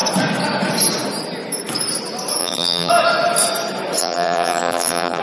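Live basketball game: the ball bouncing on a hardwood court amid the general noise of play, with a short call from a player about two and a half seconds in.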